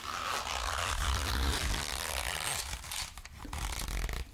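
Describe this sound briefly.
Zipper of a small gray zippered case being slowly drawn open and shut close to the microphones, in several long strokes with brief pauses between them, along with scraping of fingers over the case.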